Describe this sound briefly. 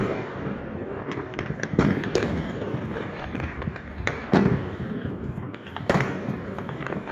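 New Year's Eve fireworks and firecrackers going off all around: irregular sharp bangs, each with an echo trailing after it, over a constant crackle of more distant bangs.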